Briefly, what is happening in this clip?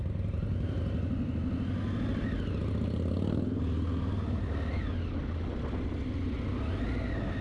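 Triumph Tiger motorcycle's three-cylinder engine running steadily under the rider, its pitch rising and falling several times as the throttle opens and closes while filtering through slow traffic.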